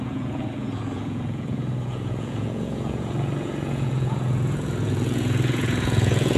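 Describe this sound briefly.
A motorcycle passing by out of sight.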